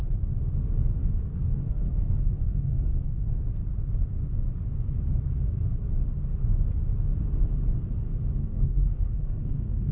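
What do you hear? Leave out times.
Steady low rumble heard inside the cabin of a moving Toyota Yaris Cross: road noise together with its 1.5-litre three-cylinder petrol engine.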